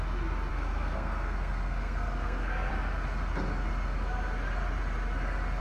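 Steady low mechanical running noise from the service truck as its Venturo ET10KX crane is operated and the boom swings, with a single click about three and a half seconds in.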